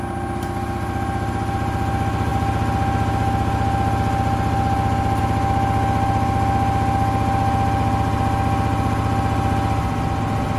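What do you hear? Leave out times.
A few knocks and clatters.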